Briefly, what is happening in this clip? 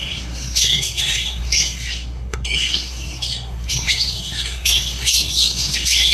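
Fischer's lovebirds chattering and squawking without a break, in shrill, high-pitched, rapid chirps and screeches.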